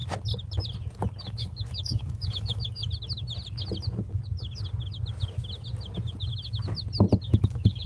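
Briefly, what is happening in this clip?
A brood of baby Aseel chicks peeping continuously, many short, high, falling calls overlapping.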